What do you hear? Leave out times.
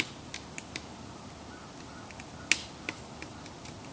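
A wood fire in a sap-boiling stove crackling.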